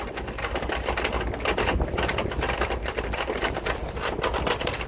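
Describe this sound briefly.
Fast, irregular mechanical rattling over a low, steady rumble.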